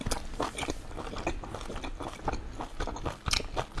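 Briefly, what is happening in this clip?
Mukbang eating sounds: biting into and chewing large soft steamed dumplings, a dense, uneven run of small mouth clicks and smacks.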